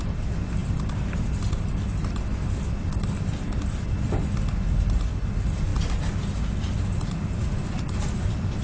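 Steady low room hum with a few faint, scattered clicks of a computer mouse as on-screen objects are selected one by one.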